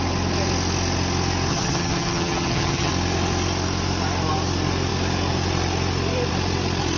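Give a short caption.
Eicher tractor's diesel engine running steadily, a low, even drone that holds at one speed without revving.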